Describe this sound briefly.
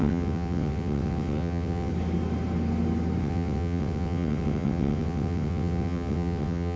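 Okuma Captain L-470 CNC lathe running with its spindle turning the chuck.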